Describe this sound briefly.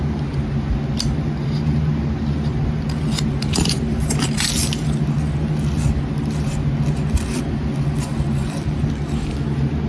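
Small wire brush scrubbing stripper residue out of the grooves of wooden cabinet molding. The bristles scratch and tick irregularly.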